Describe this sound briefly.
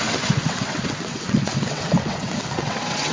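Galloping horse's hooves striking and splashing through shallow water at a cross-country water jump, with a run of quick hoofbeats.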